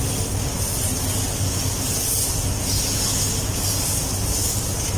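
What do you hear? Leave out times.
Pesarattu (green moong dal dosa) batter hissing faintly on a hot tawa as a steel ladle spreads it in circles, on a low flame.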